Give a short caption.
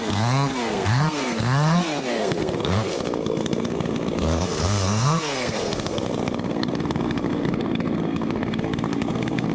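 Two-stroke chainsaw limbing a fallen tree.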